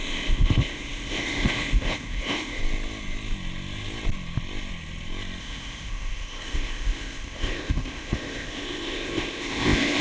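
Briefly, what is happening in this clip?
Dirt bike engine under way, revving up and dropping back as the rider works the throttle.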